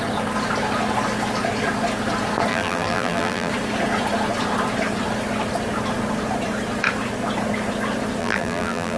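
Steady low background hum with a few short, sharp clicks spread through it, the loudest a little past the middle.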